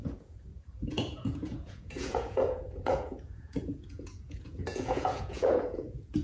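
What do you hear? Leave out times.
Irregular clinks and knocks of dishes and utensils being handled.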